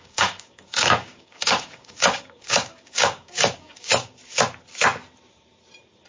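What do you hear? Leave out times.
A chef's knife chopping green onions on a cutting board.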